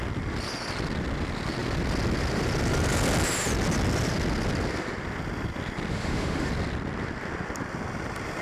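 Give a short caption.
Onboard sound of a 1/10 scale RC short course truck lapping an asphalt track, heard from a camera mounted on the truck. A steady rush of wind and tyre noise runs throughout, with a faint whine that rises and falls as the truck speeds up and slows for corners.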